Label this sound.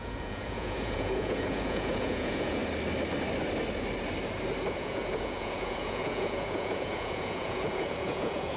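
train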